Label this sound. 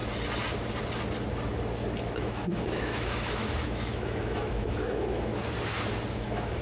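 spoon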